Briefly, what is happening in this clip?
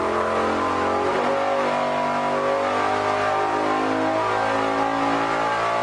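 Dick Landy 484-cubic-inch Hemi V8 with dual four-barrel carburetors running loud under load on an engine dyno.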